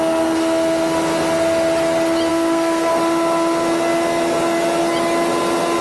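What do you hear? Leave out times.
Cessna 150's four-cylinder engine and propeller going to full power for the takeoff roll.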